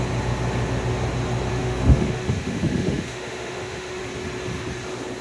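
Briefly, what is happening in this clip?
Steady low hum of the equipment of a standing Seibu 2000 series electric train car.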